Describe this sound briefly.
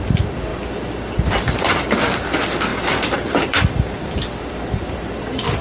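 Close-miked eating sounds: scattered mouth clicks and chewing mixed with the crinkle of a paper food wrapper as bits of a cheesesteak are picked from it.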